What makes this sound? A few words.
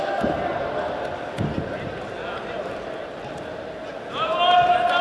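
shouting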